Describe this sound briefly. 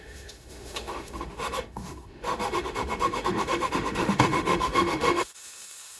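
Rubbing and scraping on an aluminium engine sump, with scattered knocks and clicks of handling, in stretches that stop and start.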